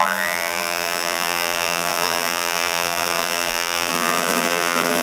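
Electric mixer running steadily with a faint high whine, its whisk beating cold whipping cream in a glass bowl. It grows a little louder and fuller about three and a half seconds in.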